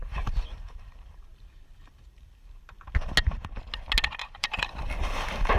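Handling noise from a handheld action camera on a jet ski: scattered knocks and rubbing, with a rush of wind and water noise. The knocks grow louder and more frequent from about two and a half seconds in.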